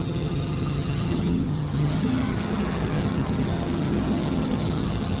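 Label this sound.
truck engine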